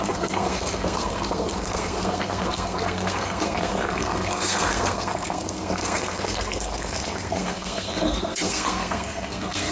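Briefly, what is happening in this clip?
Curry simmering in a metal kadai while a metal spatula stirs it, scraping and tapping against the pan now and then.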